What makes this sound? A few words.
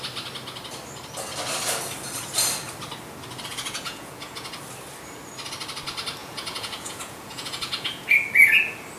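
bulbul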